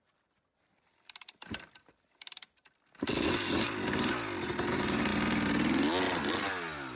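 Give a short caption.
Yamaha YZ250X two-stroke dirt bike engine: a few clicks and knocks.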